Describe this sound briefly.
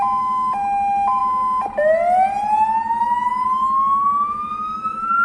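Fire engine siren run through its modes on a MAN TGM 13.290 rescue-firefighting truck: an alternating high-low two-tone.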